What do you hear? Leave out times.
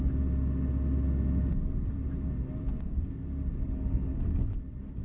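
Bobcat E42 mini excavator's diesel engine running with its hydraulics working the boom and bucket, heard from inside the cab.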